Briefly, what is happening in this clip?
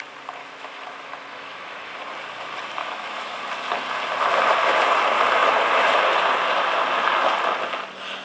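Heavy truck pulling a low-loader trailer across gravel.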